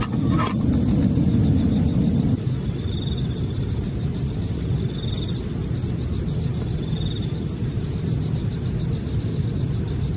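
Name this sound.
rain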